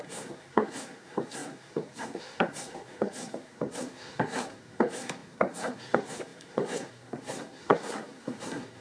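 Steel plane iron drawn repeatedly along a leather strop charged with green honing compound, a quick run of short rubbing strokes at about two or three a second. This is the final polishing stage of sharpening, taking off the wire edge.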